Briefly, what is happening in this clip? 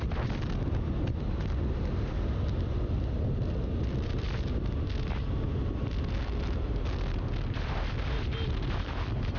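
Wind buffeting the microphone of a sport motorcycle at highway speed: a steady low rumble of wind, road and engine noise.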